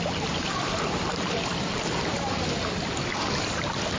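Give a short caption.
Water splashing and churning from a swimmer's freestyle arm strokes and kick.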